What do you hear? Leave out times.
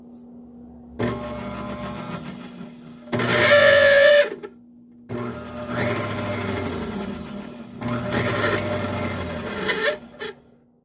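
KitchenAid tilt-head stand mixer motor running in bursts as it is switched on and off and moved between speeds with its speed lever.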